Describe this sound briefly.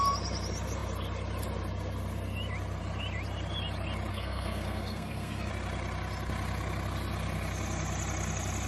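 Heavy diesel vehicle engine running steadily with a low drone, like a tractor.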